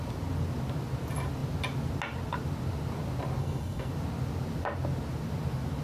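Triumph Spitfire gearbox gears, bush and washers clinking as they are slid off the mainshaft and set down on the bench: several sharp metallic clicks, the loudest about four and a half seconds in, over a steady low hum.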